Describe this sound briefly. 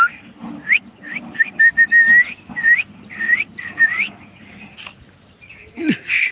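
Dachshund's high-pitched whining yelps during rough play with a hand: a long string of short cries that slide up and down.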